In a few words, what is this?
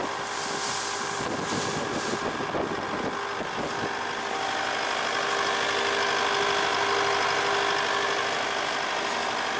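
combine harvester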